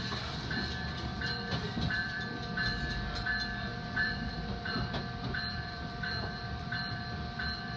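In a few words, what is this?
train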